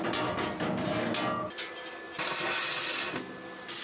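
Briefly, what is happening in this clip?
Steel plate and metal pieces clanking and clinking as they are handled.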